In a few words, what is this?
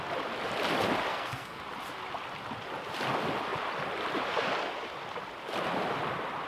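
waves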